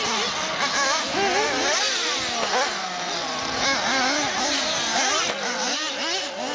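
Several 1:8 scale nitro RC off-road buggies racing, their small glow-fuel engines revving up and easing off in overlapping high-pitched whines that rise and fall continually.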